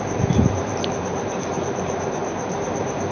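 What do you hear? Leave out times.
A cricket chirping in a high, fast, even pulsing trill over a faint steady low hum.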